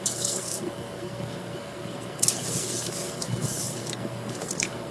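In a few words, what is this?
pouring water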